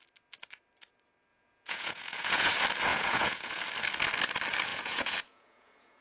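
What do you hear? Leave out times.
A few short clicks.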